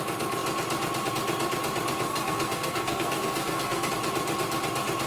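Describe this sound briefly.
CNY E900 computerized embroidery machine stitching a design: a fast, even needle clatter over a steady motor hum.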